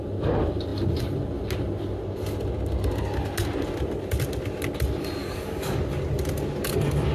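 Typing on a MacBook laptop keyboard: irregular soft key clicks over a steady low hum, with one louder knock about half a second in.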